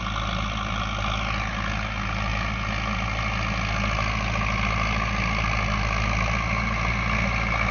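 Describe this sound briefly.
Preet tractor's diesel engine running steadily as it pulls a plough through the field, growing steadily louder as the tractor comes up close.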